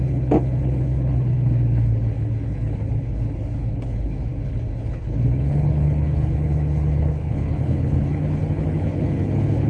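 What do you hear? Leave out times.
A 1965 Pontiac LeMans engine heard from inside the car while driving.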